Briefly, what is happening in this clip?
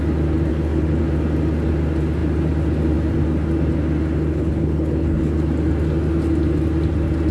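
Steady machinery drone with a constant low hum and a steady mid-pitched tone, unchanging in level.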